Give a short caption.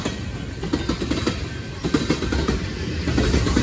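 Freight train passing at close range.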